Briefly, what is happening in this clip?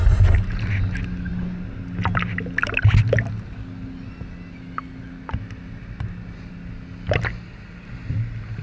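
Muffled underwater sound picked up through a GoPro's waterproof housing: water gurgling and rushing against the camera as it moves.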